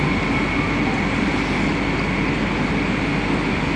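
Steady background noise of a large auditorium: an even hiss with a constant low hum.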